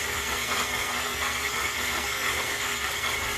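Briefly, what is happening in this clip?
Portable cylinder boring bar running and cutting a cylinder bore in a 327 small-block Chevy block: a steady machine sound with a high-pitched whine over a metallic hiss.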